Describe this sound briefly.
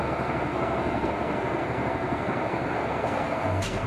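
Large multi-cylinder Fairbanks Morse stationary engine starting up: a steady mechanical rush as it turns over.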